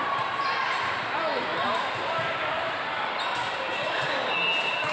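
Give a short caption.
Indoor volleyball being played in a large, echoing sports hall: the ball is struck again and again on serves, passes and hits, with players' and spectators' voices calling out around the court.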